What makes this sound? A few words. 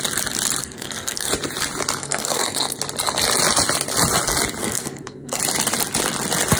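chewing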